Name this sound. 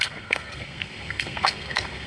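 water splashing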